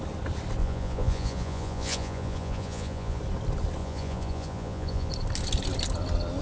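Steady low rumble of a small boat riding on the water, with a few light clicks and rustles from handling fishing gear, most of them near the end.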